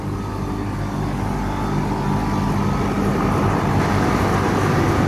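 Lennox central air-conditioner outdoor condenser unit running, a steady fan and compressor hum that grows louder as it is approached. A brief low thump near the end.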